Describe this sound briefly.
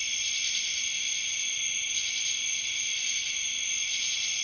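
Crickets chirping in a steady, high-pitched night chorus, with a faster pulsing trill layered over it.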